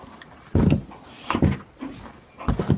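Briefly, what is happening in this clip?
A dog tussling with a cat: short scattered dog noises and scuffling.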